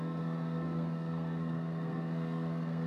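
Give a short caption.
Cabin noise of a Boeing 737-800 in flight, heard from a window seat: the CFM56 turbofan engines and the rushing airflow give a loud, steady drone with a strong low hum and several steady higher tones, unchanging throughout.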